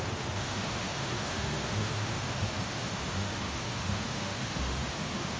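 Water pouring steadily over a small concrete weir step into a shallow stream pool: an even, unbroken rush heard close up.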